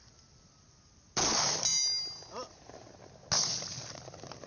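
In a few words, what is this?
pistol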